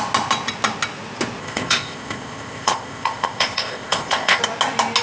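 Metal ladle and knife clinking against an aluminium bowl and a steel serving tray as boiled lamb's head meat is cut and ladled out. A few sharp ringing clinks at first, then a quicker run of several clinks a second in the second half.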